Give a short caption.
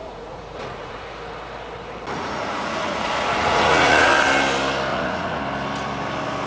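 Road traffic passing close by.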